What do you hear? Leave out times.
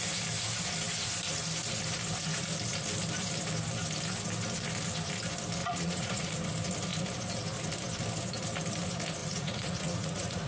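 Bell pepper halves and eggplant slices sizzling steadily in oil in a frying pan.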